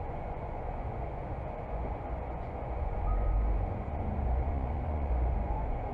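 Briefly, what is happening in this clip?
Volvo Super Olympian 12 m double-decker bus heard on board while driving: steady diesel engine and road noise.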